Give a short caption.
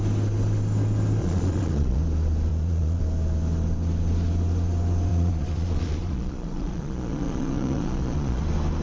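Cummins ISL diesel engine of a 2006 Orion VII city bus running, its note shifting several times.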